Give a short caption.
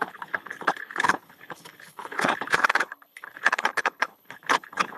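Metal engine parts clanking, rattling and scraping while a Mercury 1500XS J-block outboard engine is taken apart by hand: many irregular knocks, with a couple of short lulls.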